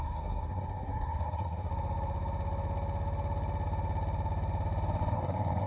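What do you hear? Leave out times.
Motorcycle engine running under way, heard through the motorcycle dashcam's own microphone.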